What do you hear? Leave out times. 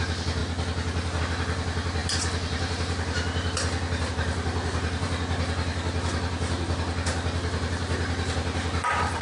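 A small engine or motor running steadily at idle, a low, even hum with a fast regular pulse.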